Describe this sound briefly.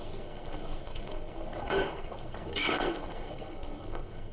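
A metal spoon stirring curry in a cooking pan: soft scraping with a few sharp knocks of the spoon against the pan.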